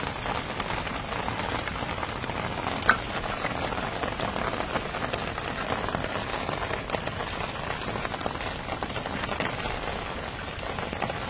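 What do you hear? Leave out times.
Steady hiss like light rain, with a few sharp taps and clicks from hands working fish out of a nylon cast net.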